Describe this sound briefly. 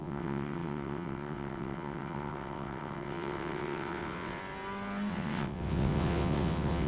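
Alfa Romeo Twin Spark four-cylinder race engine heard from inside the car at racing speed.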